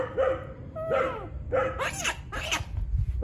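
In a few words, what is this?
monkey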